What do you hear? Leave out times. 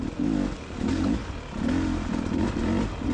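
Dirt bike engine running as the bike is ridden, its pitch rising and falling with the throttle.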